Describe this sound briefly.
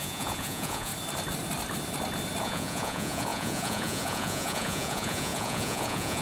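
MS-C600M automatic double-turntable paper cup machine running: a fast, even mechanical clatter.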